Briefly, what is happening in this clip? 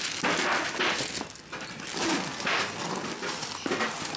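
Clear plastic wrapping crinkling as packed items are handled and unwrapped, with a handful of sharp crackles.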